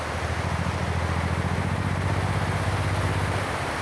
Shalun Beach, Tamsui Dist. - At the beach
At the beach, the waves
Zoom H2n MS+XY
New Taipei City, Taiwan, 4 April 2016